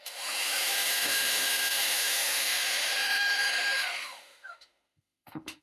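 Handheld hairdryer switched on, running steadily with a faint whine for about four seconds, then switched off as it blows a small stick house apart. A few faint clicks follow near the end.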